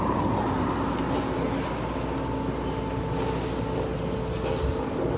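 Wind buffeting the microphone, a steady low rumble, with a faint steady hum underneath.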